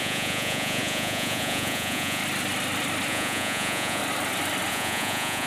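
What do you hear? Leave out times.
Murray 12 hp riding lawn tractor's engine running steadily under load while its 40-inch deck cuts grass. It holds a constant drone without revving up or down.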